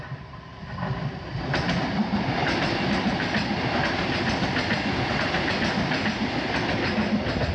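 KRL KfW i9000 electric multiple unit passing close by. Its rumble rises over the first two seconds, then runs steady with repeated clacks of the wheels over the rail joints.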